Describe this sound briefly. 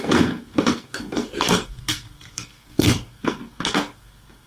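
Plastic parts of a Hitachi Stowaway vacuum cleaner being handled: the corrugated hose and plastic tools are lifted out of its hard plastic storage case and the extension wands are picked up, giving irregular clattering, knocking and rustling with short pauses between. The cleaner's motor is not running.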